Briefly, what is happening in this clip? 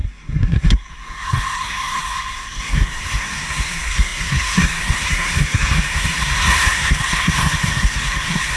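Wind buffeting a body-mounted action camera's microphone while skiing fast downhill, with skis running over groomed snow.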